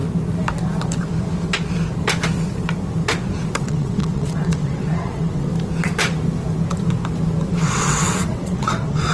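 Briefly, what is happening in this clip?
Scattered sharp clicks and taps of a person's hands striking together while gesturing.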